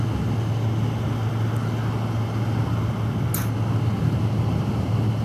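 Honda CBR1100XX Blackbird's inline-four engine droning steadily at cruising speed, with road and wind noise, recorded from the rider's helmet. A single short click about three and a half seconds in.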